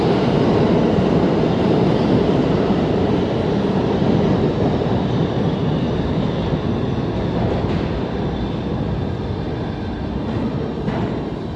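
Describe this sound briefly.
New York City subway trains running through the station: a steady loud rumble of wheels on rail, with a whine that glides slowly in pitch.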